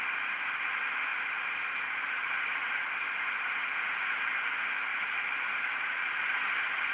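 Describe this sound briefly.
Steady rush of wind and road noise over the microphone of a camera mounted outside a KTM Duke 125 motorcycle at road speed, with a faint steady engine hum underneath.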